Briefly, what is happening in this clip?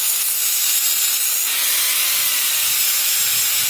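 Electric angle grinder with an abrasive disc grinding a rusty steel sprocket.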